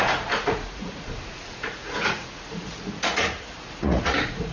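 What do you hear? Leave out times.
A door being opened and shut.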